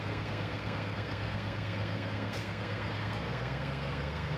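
International Harvester Super Stock pulling tractor's engine running loud and steady at the end of a pull, its note shifting about three and a half seconds in.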